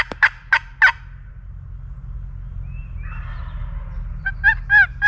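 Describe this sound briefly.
Turkey yelping.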